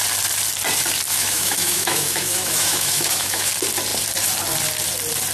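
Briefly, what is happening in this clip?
Chopped onions and curry leaves sizzling in hot sesame oil in a stainless steel kadai, with a steady hiss. A wooden spatula stirs them, and scattered sharp clicks and scrapes come against the pan.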